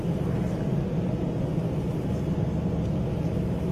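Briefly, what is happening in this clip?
Steady low rumble of a large exhibition hall's room noise.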